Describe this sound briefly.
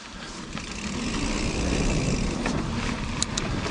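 Mountain bike descending a dirt singletrack: wind buffeting the camera microphone and tyres rolling over dirt, with scattered sharp clicks and rattles from the bike.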